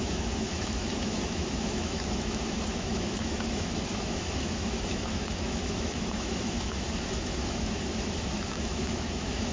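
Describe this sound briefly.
Fast-flowing river water rushing steadily, with faint scattered ticks of raindrops.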